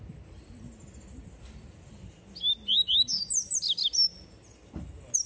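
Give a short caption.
Caged papa-capim seedeater singing.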